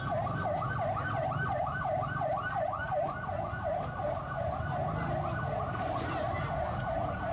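A loud, fast warbling wail, like a yelp siren, sweeping up and down about four or five times a second without a break, over a low background rumble.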